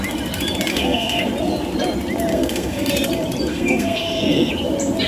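Brown thrasher bathing in a shallow stone bird bath, splashing water with quick wing flicks, while other birds call in the background with short high chirps and brief low notes.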